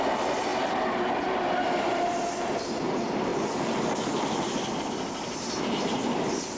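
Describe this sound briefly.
Electric express passenger trains passing at speed on overhead-wired main-line track.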